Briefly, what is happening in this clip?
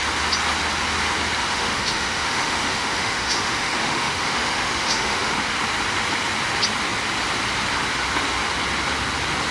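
Steady road-traffic noise.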